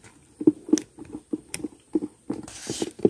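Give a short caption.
Close-up handling noise of a spinning rod and reel in the hands.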